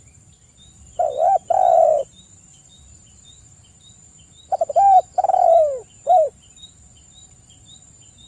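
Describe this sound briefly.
Spotted dove (tekukur) cooing.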